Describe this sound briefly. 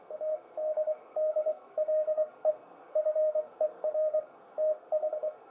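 Morse code (CW) signal received off the air on the 20-meter amateur band.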